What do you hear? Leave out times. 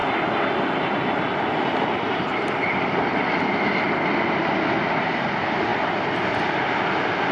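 Boeing 747-8F's four GEnx turbofan engines, loud after touchdown during the landing rollout.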